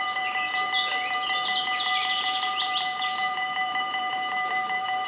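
Dutch level crossing warning bell ringing in a quick, even, steady rhythm, warning of an approaching train. Birds chirp over it from about a half to three and a half seconds in.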